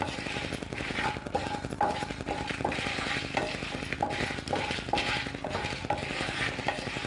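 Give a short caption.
Wooden spatula stirring whole coriander seeds and dried red chillies as they roast in a hot non-stick kadai: a steady scraping rustle of seeds across the pan, broken by frequent irregular light knocks of the spatula on the pan that ring briefly.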